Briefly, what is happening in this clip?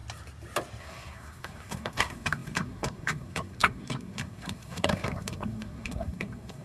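Clicks and light metal taps as a new spin-on filter is handled and threaded onto a Kubota tractor by hand. Later, fluid pours from a tipped pail into a filler funnel on the tractor, with more scattered clicks over a steady low pouring sound.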